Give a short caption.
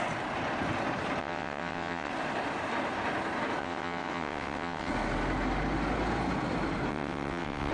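International 4900 water truck running with its water jet spraying: a loud, steady rush of engine and spray.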